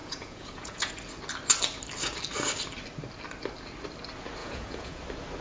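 A person chewing a mouthful of fettuccine pasta close to the microphone: soft mouth clicks and smacks, with one sharper smack about one and a half seconds in.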